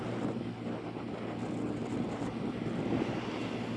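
Wind rushing over the microphone of a camera riding on a moving motorbike, with the motorbike's engine and tyres running steadily underneath.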